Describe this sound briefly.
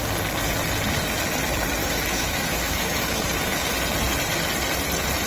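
Chilli chicken with capsicum and onion frying in a metal kadai on a gas stove: a steady sizzle with a low rumble underneath.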